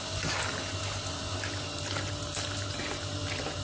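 Penne in a creamy tomato sauce being stirred with a spoon in a hot pan: wet squishing of the sauce, with scattered light clicks of the spoon against the pan.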